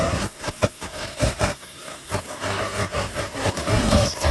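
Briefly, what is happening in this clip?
Ultrasonic dental scaler whining at a steady high pitch, with its tip scraping and clicking against a poodle's teeth as it chips off tartar.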